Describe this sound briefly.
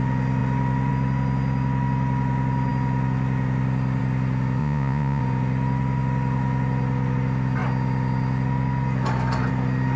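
Log truck's engine running steadily to drive its knuckle-boom log loader, with a thin steady whine over the engine.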